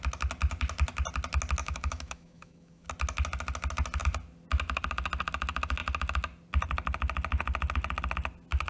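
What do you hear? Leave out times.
Fast typing on C3 Kiwi tactile mechanical switches under SA profile keycaps, in a foam-modded Epomaker GK68XS hot-swap board.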